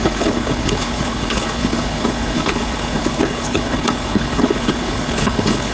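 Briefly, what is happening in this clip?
Irregular light clicks and knocks of hands handling parts, a dozen or so spread unevenly, over a steady low hum.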